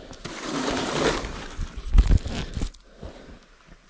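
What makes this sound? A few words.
rustling leaves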